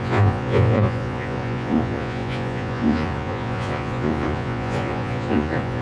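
Kitchen handling sounds while hot water is fetched: three knocks, like a cupboard or dishes, about half a second in, then faint clinks over a steady low hum.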